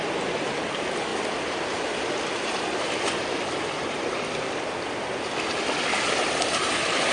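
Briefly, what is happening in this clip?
Dam tailwater rushing and splashing against the rocks of the riprap bank in a steady wash.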